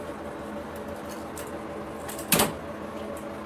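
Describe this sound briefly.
Water running in a shower as a steady hiss.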